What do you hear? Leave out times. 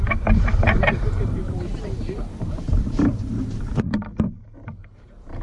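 Wind rumbling on the microphone, with people talking quietly underneath.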